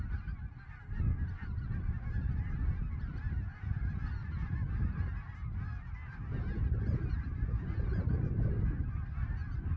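A large flock of snow geese calling, a dense, continuous chorus of overlapping high honks, with a low rumble underneath.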